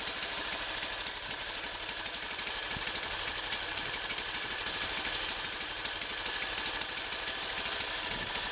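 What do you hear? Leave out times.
Norton Big 4 596cc single-cylinder side-valve engine of a Trusty Steed tractor idling steadily.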